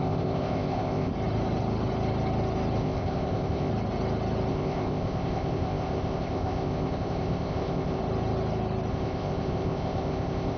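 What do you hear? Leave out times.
Wilcraft amphibious vehicle's engine running steadily under way on open water: an even, unchanging drone with several steady tones over a wash of noise.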